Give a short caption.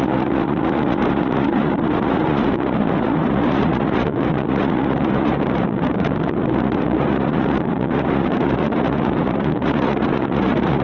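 Baja SSR200 dirt bike engine running loud and steady while riding a woodland trail, its pitch wavering a little as the throttle changes.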